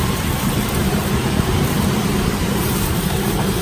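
Steady low rumble of a running engine with no distinct events, typical of motor traffic beside a street stall.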